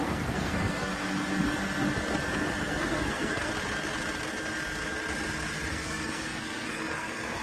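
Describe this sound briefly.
Snowmobile running at steady cruising speed, its engine note holding mostly steady with a few shifts in pitch over a constant rushing noise from the track and the moving air.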